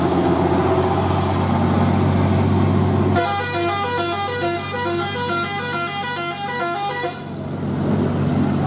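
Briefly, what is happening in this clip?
Bus engines running as buses pass.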